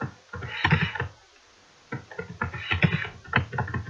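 Computer keyboard typing: a short run of keystrokes, a pause of about a second, then a longer run of keystrokes.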